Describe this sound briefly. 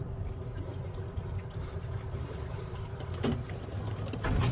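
Boat engine idling with a steady low hum.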